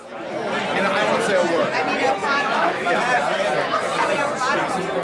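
A group of people chatting over one another, several voices at once, fading in over the first second.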